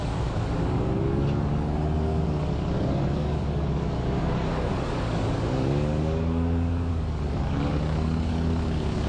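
Side-by-side UTV engine running under load on a muddy, water-covered trail, its pitch rising and falling as the throttle is worked.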